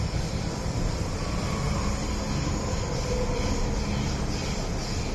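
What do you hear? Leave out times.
MTR M-Train subway car running at a steady speed, heard from inside the carriage: a continuous, even rumble of wheels on rail and running gear.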